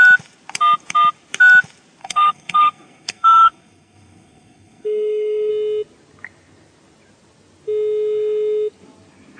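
A number keyed in on a touch-tone phone: seven quick dialing beeps, then the ringback tone of the call ringing through, two steady low beeps about a second long each.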